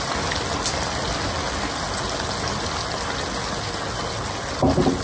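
Minced meat and sauce sizzling steadily in a frying pan, an even frying hiss, with a short knock near the end.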